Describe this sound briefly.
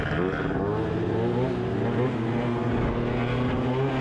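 Moped scooter engine revving under way, its pitch climbing and dropping several times as the throttle is opened and eased, with wind rush on the microphone.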